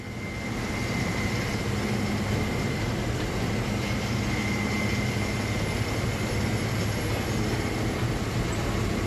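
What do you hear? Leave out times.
Heavy goods truck's diesel engine and road noise droning steadily inside the cab.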